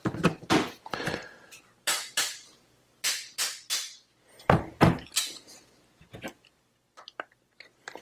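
Irregular knocks and clatters of a metal carburetor body and hand tools being picked up, set down and handled on a workbench, a dozen or so short separate hits.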